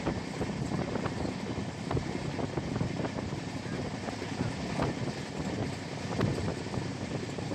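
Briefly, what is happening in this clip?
A passenger train running at speed, heard from an open coach doorway: a steady rumble and rush of wheels on rail and wind, with scattered irregular clicks from the track.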